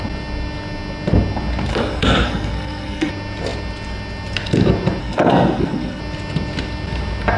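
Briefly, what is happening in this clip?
Small hand tools and metal parts handled and set down on a wooden work board: scattered clicks and knocks.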